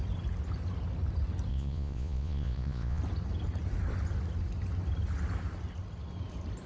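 Small waves lapping on a pebble-and-shell shoreline, with soft washes of water about four and five and a half seconds in, over a steady low rumble. A few faint, short, falling bird chirps sound high above it, more of them near the end.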